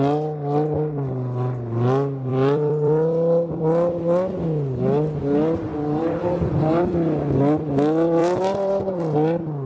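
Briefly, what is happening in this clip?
Dodge Viper's V10 engine revving up and down again and again as the throttle is worked, its rear wheels spinning on snow.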